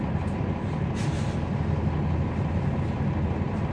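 Cabin sound of a 2011 NABI 416.15 (40-SFW) transit bus, its Cummins ISL9 inline-six diesel running with a steady low rumble. A brief air hiss comes about a second in.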